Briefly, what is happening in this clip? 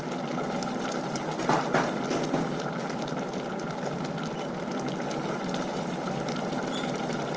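Pot of mushroom curry boiling on the stove, a steady bubbling hiss.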